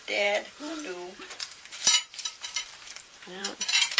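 One sharp clink of cutlery against tableware about halfway through, between stretches of soft voices.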